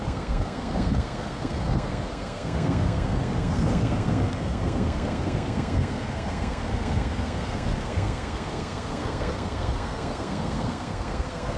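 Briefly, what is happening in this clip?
Muddy storm floodwater rushing down an eroded hillside gully, with rain falling.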